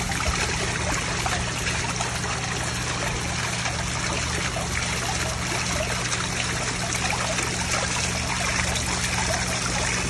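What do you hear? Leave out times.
Water trickling and splashing steadily into a koi pond, falling from an overhead spillway and a splashing fountain jet, with a low steady hum underneath.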